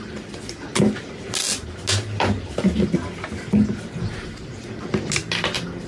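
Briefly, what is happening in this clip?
Hands working on a plastic RC car chassis with small metal tools and parts on a wooden table: scattered clicks and knocks.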